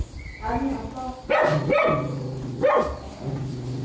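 A dog barking twice, a little over a second apart, with softer whining before the barks.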